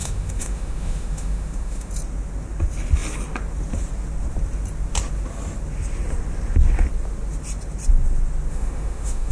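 Small metal clicks, scrapes and taps from handling and taking apart an old aircraft instrument's mechanism, as a small synchro is worked loose from it, with two louder knocks a little after halfway.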